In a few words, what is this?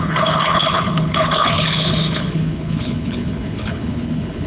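thrust bearing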